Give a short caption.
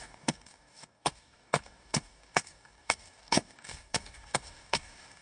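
Hatchet chopping into an upright birch pole, hewing off long shavings.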